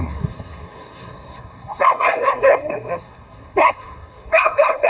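Wolves giving short, high yips and barks in quick bursts: a cluster about two seconds in, a single call just before four seconds, and another cluster near the end.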